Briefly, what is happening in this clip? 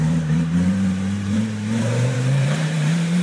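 Land Rover Defender's TD5 five-cylinder turbodiesel, turbo upgraded, revving hard under load on a steep rocky climb. The engine is held high, dipping and rising again and again, with a few sudden breaks in the sound.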